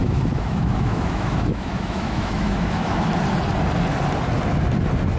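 Wind buffeting the camera's microphone: a continuous, uneven low rumble.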